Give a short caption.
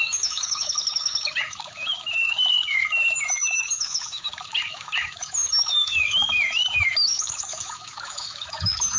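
Brown-chested jungle flycatcher (SRDC) singing a long, busy run of short, varied chirps and quick trills over the steady trickle of a shallow stream.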